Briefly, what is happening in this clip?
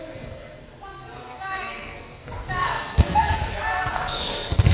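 Dodgeballs thudding and bouncing on a hardwood gym floor again and again, among players' shouts and talk.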